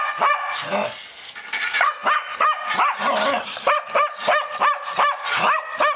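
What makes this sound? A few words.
dog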